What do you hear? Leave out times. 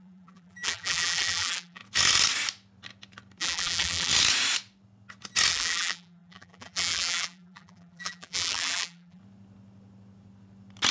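Cordless power tool run in about eight short bursts, spinning out the crankcase cover bolts of a Briggs & Stratton engine.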